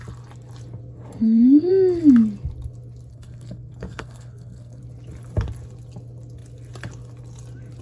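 Silicone spatula stirring a thick, wet pistachio fluff mixture in a stainless steel bowl: soft squishy sounds, with a few sharp taps of the spatula against the bowl in the second half. About one and a half seconds in, a loud wordless vocal hum, like an appreciative 'mmm', rises and falls in pitch over about a second. A steady low hum runs underneath.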